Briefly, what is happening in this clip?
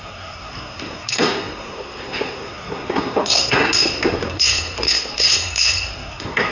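Metal clicks and clinks of a wrench working the bolts that hold the electric motor on a Western Unimount snowplow's hydraulic pump.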